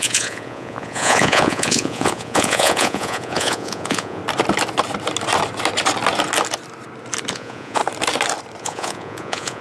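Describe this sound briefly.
Hands crinkling plastic shrink-wrap and foil trading-card packs, with packs being torn open, in irregular short bursts of crinkling and rustling.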